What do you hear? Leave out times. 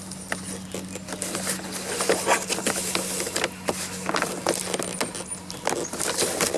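Plastic monofilm sail cloth rustling and crinkling as it is handled, with scattered taps and scrapes from fingers pressing tape along a seam.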